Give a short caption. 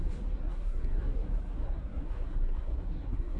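Running noise inside a JR West KiHa 47 diesel railcar with a Komatsu engine and KTF3335A transmission.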